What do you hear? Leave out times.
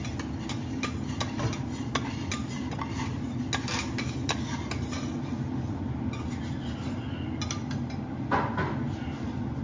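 Metal spatula and knife scraping and tapping on a steel teppanyaki griddle, with sharp clinks now and then over a steady low hum. The chef is scraping off minced fat after its flavour has been cooked into the griddle.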